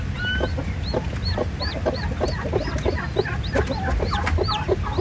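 A newly hatched chick peeping in short high chirps, about three a second, while the broody hen clucks in repeated low calls.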